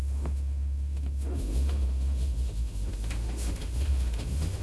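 Old car's engine running, heard from inside the cabin as a loud, steady low rumble. About one and a half seconds in it turns rougher and uneven.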